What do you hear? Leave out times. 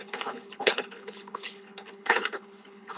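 Dishes being handled and washed by hand at a kitchen sink.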